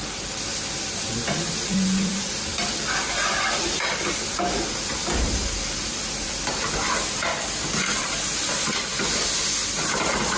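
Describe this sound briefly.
Chicken strips sizzling steadily in hot oil in a frying pan on a gas hob, browning.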